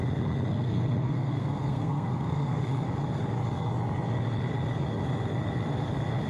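Little Dragon high-velocity diesel burner firing into a small foundry, running with a loud, steady roar and a faint high whistle over it.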